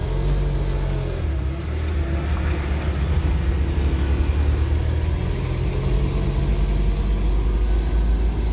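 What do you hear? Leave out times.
Car engine and tyre rumble heard from inside the cabin while driving over a paving-block street.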